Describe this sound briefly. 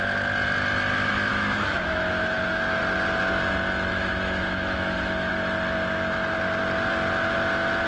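Sports 2000 racing car's four-cylinder engine heard from the cockpit while racing at speed, running loud and steady at high revs.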